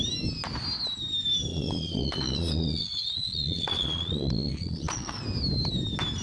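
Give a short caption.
Cosmic Moon Missile firework cake firing a long rapid string of whistling missiles.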